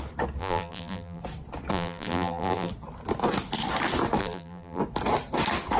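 Scissors blade slitting clear packing tape along the seam of a cardboard box: a run of irregular scraping and tearing strokes, some louder than others.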